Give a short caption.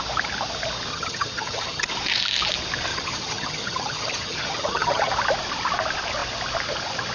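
Water trickling and sloshing steadily, with scattered light clicks and splashes.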